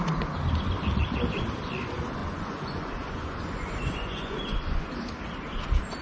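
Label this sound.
birds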